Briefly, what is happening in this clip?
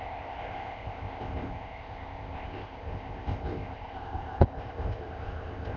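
JR East Sobu Line train running through an underground tunnel and into a station, heard from the driver's cab: a steady low rumble of wheels on rail, with a few sharp clacks along the way.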